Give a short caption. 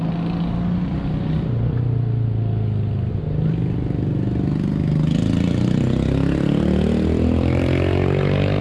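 Road traffic rumble.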